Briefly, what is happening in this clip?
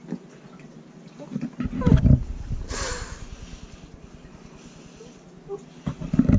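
A man coughing and gagging on a mouthful of dry, salty seasoned coating mix.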